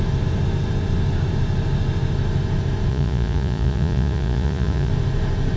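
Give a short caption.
Douglas DC-3's piston radial engines running steadily at taxi power, heard from inside the cabin beside the engine: a low, even rumble.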